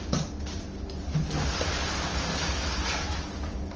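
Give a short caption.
Shredded-paper packing rustling in repeated handfuls as it is pulled from a cardboard box and stuffed into a plastic trash bag, with a few short knocks. A steady low hum runs underneath.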